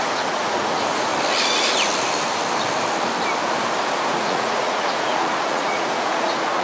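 Steady outdoor background hiss with a few faint, short high chirps.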